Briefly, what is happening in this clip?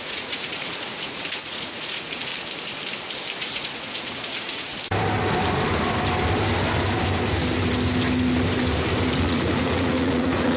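Heavy rain falling steadily, an even hiss of drops on the ground and leaves.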